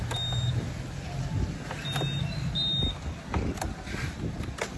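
A motorcycle's anti-theft alarm being disarmed: three short, high, steady beeps, one about a third of a second in and two more around two and three seconds in, with a few sharp clicks.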